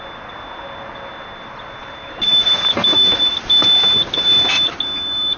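Warning buzzer in the cab of a 2007 International semi tractor, beeping in an even series of short, high, single-pitched beeps, about one and a half a second. It starts a couple of seconds in, among rustling and a few knocks.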